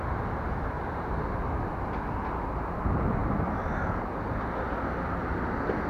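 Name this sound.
siren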